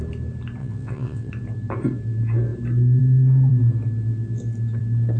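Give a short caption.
A person gulping a fizzy drink from an aluminium can, with wet swallows and small clicks of lips on the can.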